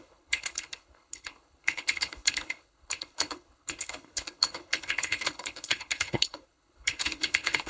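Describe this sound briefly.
Typing on a Drop + OLKB Planck V6 ortholinear mechanical keyboard fitted with clicky Gateron Blue switches.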